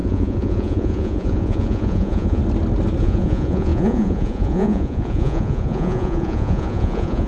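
600cc micro sprint car's motorcycle engine running at low speed, heard onboard as the car rolls slowly, with a few short rises and falls in pitch about halfway through.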